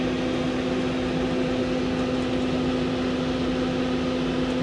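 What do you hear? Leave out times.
Steady mechanical and electrical hum from a rail passenger car's electrical cabinet and ventilation: a constant pitched drone over an even rush of air.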